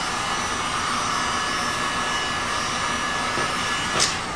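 Handheld electric heat gun blowing steadily with a fan rush and a faint electrical hum. A short knock comes near the end, just before it stops.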